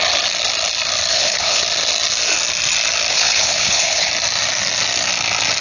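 Electric fillet knife running with a steady buzz, its serrated blades sawing through the spiny dorsal fin of a hybrid striped bass.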